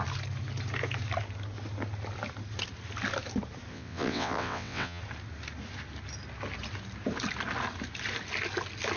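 Water sloshing and splashing in a plastic tub as a wet dog is rubbed down by hand, in short irregular bursts over a low steady hum.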